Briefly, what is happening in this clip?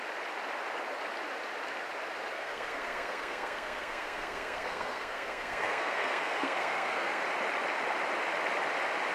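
Small mountain creek flowing over rocks: a steady rush of water.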